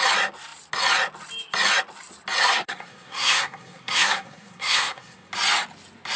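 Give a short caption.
Hand file rasping along the bevel of a steel knife blade in repeated push strokes.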